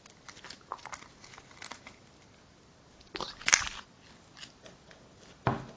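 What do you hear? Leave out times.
Orange slime being pulled and stretched out of a plastic cup by hand, making sticky squelches and small clicks.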